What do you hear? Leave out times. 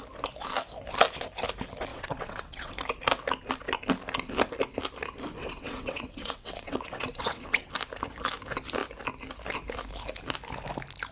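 Close-miked eating of Kyochon Honey Combo fried chicken: repeated crunching bites through the crisp, honey-glazed coating and steady chewing of the meat, with many sharp crackles throughout.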